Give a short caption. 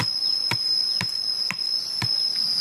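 A steady high-pitched insect drone.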